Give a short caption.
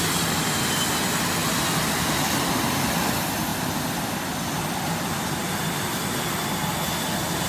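F/A-18 Hornet jet engines running as the jets taxi close by: a loud, steady rush of noise with a high whine that wavers slowly in pitch.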